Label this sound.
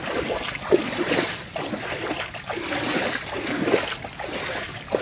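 wading footsteps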